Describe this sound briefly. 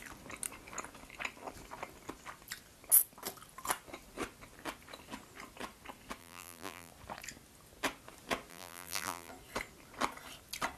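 Close-miked eating.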